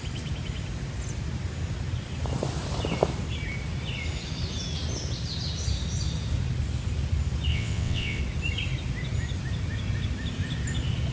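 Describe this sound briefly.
Small birds chirping and singing throughout over a steady low rumble.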